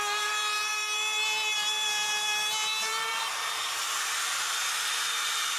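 Electric drill with a paddle bit boring through pine, its motor whining steadily. About three seconds in, the pitch steps up and a rougher cutting noise takes over.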